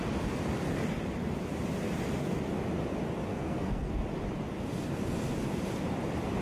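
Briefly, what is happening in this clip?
Ocean surf.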